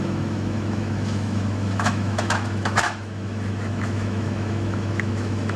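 Steady hum of a kitchen ventilation fan, with four or so light clicks close together about one and a half to two and a half seconds in.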